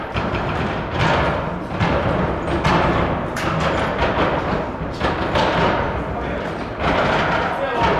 Rijeka, Zamet, SportVenue, temporary sitting